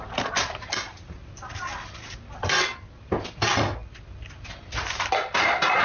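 Plastic rice paddle pressing and scraping rice inside a plastic sushi mold: a string of light clicks and scrapes, with a few louder knocks.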